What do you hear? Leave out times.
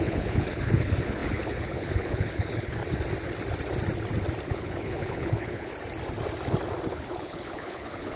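Creek water rushing steadily over a small rock-ledge waterfall and shallow riffles across flat bedrock.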